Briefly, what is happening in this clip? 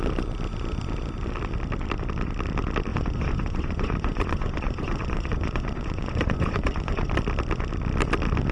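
Diamond DA20-C1's four-cylinder Continental IO-240 engine and propeller running at taxi idle, heard from inside the cockpit as a steady drone.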